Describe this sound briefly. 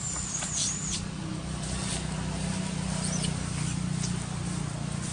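Outdoor ambience: a steady low rumble throughout.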